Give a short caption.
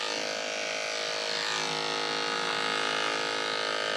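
Andis two-speed electric dog clippers with a #10 blade running with a steady buzz as they shave a dog's coat short.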